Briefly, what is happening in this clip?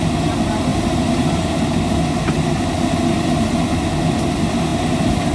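Broccoli in oyster sauce sizzling in a wok over a steady hum, with scattered crackles.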